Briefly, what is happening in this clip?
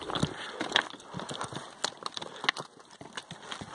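Pack donkeys' hooves clopping irregularly on loose limestone rubble as they walk down a stony track, with knocks and scrapes of shifting stones.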